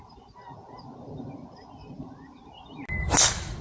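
Golf club striking a ball off the tee: one sharp, loud crack about three seconds in, with a brief ring after it.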